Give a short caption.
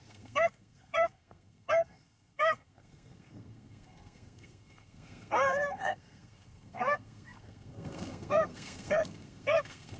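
Beagles giving short, repeated barks on a rabbit's trail.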